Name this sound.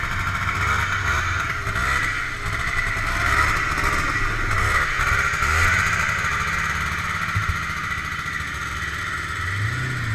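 ATV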